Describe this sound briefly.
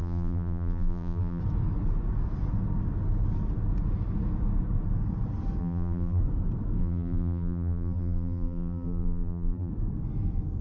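Inside the cabin of a Peugeot e-2008 electric SUV on the move: steady tyre and road rumble, with a faint electric-motor whine gliding up and down in pitch.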